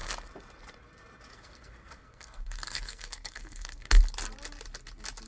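Crinkly plastic wrapper of a 2022 Topps baseball card pack being handled and torn open by hand, with a sharp crackle about three and a half seconds in.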